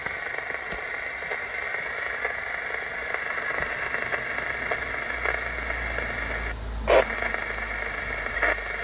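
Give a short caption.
Two-way radio receiver hiss: steady static from the transceiver's speaker on an empty channel where no station answers, with a few sharp clicks.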